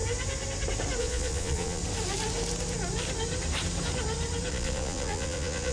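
Whine of an RC scale crawler's electric motor and geared drivetrain, a steady tone that dips and wavers in pitch several times as the throttle and load change, over a low rumble. There is a single sharp click about three and a half seconds in.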